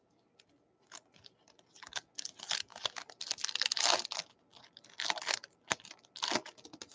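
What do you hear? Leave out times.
Baseball card pack being torn open and its wrapper crinkled.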